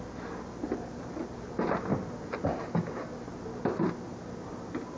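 Books and papers being handled by hand in a box: light rustling with several knocks and thumps, a cluster about two seconds in and the loudest pair near four seconds.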